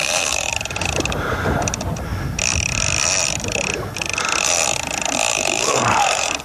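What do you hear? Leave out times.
Offshore fishing reel whirring in bursts as line is cranked in or taken against the drag while a hooked fish is fought.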